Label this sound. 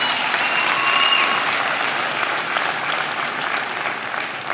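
applause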